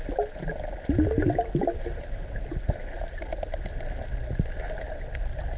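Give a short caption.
Underwater ambience through a camera in the sea: uneven gurgling and rushing of water as the camera moves, with scattered faint clicks.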